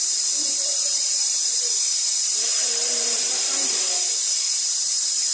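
Waterfall, a steady high hiss of falling water that does not let up, with a faint voice rising over it now and then.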